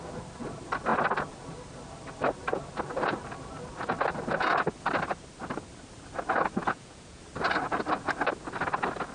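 Cables and plugs being handled: irregular rustles, scrapes and small clatters, with a few sharp clicks, in quick clusters with short pauses between them.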